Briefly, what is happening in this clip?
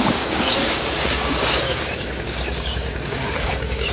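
Water splashing and sloshing around a person's legs as he wades quickly through shallow river water.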